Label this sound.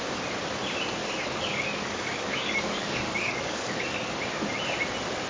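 outdoor ambience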